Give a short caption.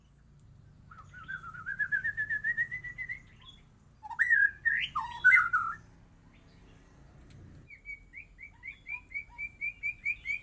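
White-rumped shama singing loud, varied phrases with short pauses between them.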